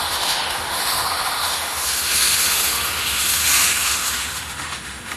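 Foam gun dispensing low-expanding window and door foam into the gap at the window head: a faint, steady hiss that fades near the end.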